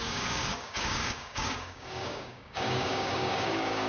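Cordless power tool running in a few short bursts, then one longer steady run near the end.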